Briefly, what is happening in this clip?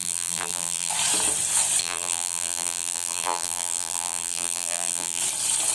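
Whole boiled eggs sizzling steadily as they fry in hot oil with turmeric in a metal pot, with scattered taps and scrapes of a metal spatula turning them.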